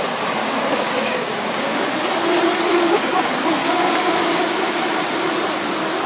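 Distant whine of a radio-controlled jetski's 2600kv brushless electric motor, its pitch wavering up and down as the throttle changes, over a steady hiss.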